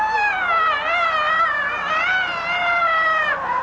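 One person's long, high-pitched, wavering scream, stopping about three and a half seconds in: the cathartic screaming phase of dynamic meditation.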